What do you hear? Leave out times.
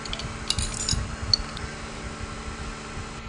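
Light clicks, taps and a brief scrape as the small plastic and metal parts of a handheld mini fan are handled and fitted together.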